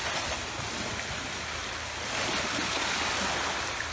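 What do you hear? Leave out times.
Small waves breaking on a pebble shore, with wind buffeting the microphone.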